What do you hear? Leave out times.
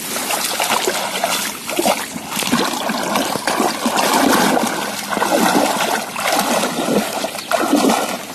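Shallow muddy water splashing and trickling as feet wade through it and hands work in it, irregular and uneven, with a few sharp knocks.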